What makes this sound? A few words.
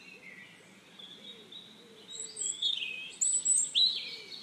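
songbird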